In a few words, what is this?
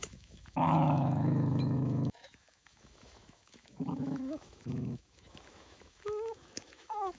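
pouring water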